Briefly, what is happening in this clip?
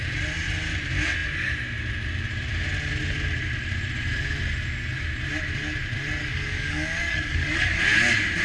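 Polaris Pro X 600 snowmobile's two-stroke engine revving up and down over and over as the sled is thrown into drifts.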